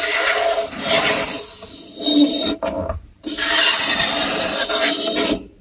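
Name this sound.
circle cutter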